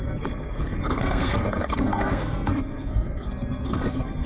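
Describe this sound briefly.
Low hall rumble with a few light knocks and clicks as kitchen utensils and containers are handled on a stainless steel work counter.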